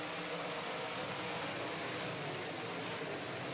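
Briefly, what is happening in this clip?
Engines of a pack of southern sport mod dirt-track race cars running at racing speed.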